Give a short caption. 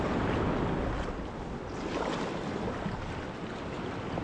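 Sea kayak paddling through small surf: waves breaking and water sloshing around the hull, paddle blades splashing, with wind buffeting the microphone.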